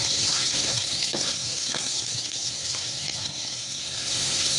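Melted butter sizzling in a hot metal wok around browned ground pork. A metal ladle scrapes and taps against the pan a few times, sharpest about a second and a half and two seconds in. The sizzle eases a little midway and swells again near the end.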